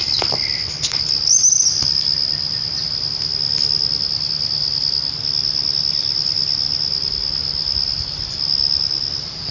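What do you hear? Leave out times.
Insects trilling steadily in one high-pitched band, faint.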